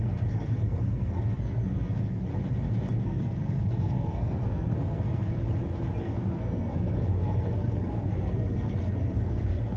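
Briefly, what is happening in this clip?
Blackpool tram 715 running along its track, heard from inside at the front: a steady low rumble of the motors and the wheels on the rails.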